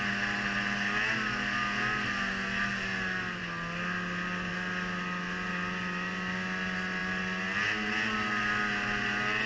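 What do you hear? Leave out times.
Ski-Doo Freeride 800 E-TEC two-stroke twin snowmobile engine with an MBRP aftermarket exhaust, running steadily at trail-cruising speed.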